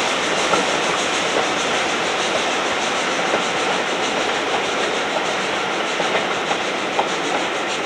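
Steam-hauled train running steadily, an even rumbling noise with a few light clicks.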